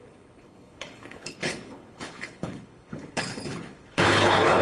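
A few light knocks, then about four seconds in one heavy sledgehammer blow on a tack-welded steel T-joint fillet-welded with 6011 rod: a loud metallic clang that rings on. It is the first strike of a hammer break test of the weld.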